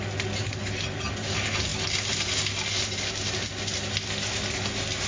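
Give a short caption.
An egg frying in oil in a 5-ply stainless steel wok, sizzling steadily, with a metal wok spatula scraping and tapping against the pan. A steady low hum runs underneath.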